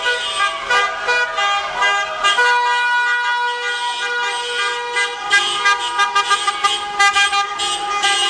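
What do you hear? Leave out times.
Many car horns honking at once, several held in overlapping steady tones.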